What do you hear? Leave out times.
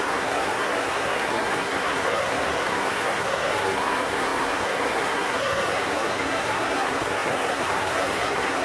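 Boeing 747-400F flight deck in flight: a steady, loud rush of air with a low hum beneath, unchanging throughout.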